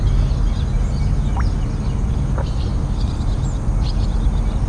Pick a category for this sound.
Soundscapes > Urban